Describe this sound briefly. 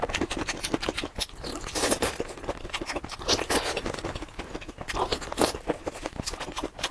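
Close-miked eating: noodles in chili sauce being slurped up through the lips, with wet chewing and smacking in between.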